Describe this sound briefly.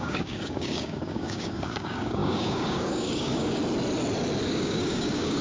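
Propane roofing torch burning with a steady rush of flame as it heats peel-and-stick roofing membrane, warming the damp membrane so it will stick.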